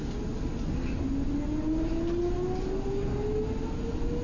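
Meitetsu 6000 series electric train running: a steady rumble of wheels on rail, with a traction-motor and gear whine that rises in pitch as the train picks up speed.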